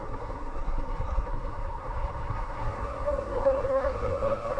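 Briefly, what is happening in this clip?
Sur-Ron X electric dirt bike's motor whining steadily under way, one high tone over a low rumble.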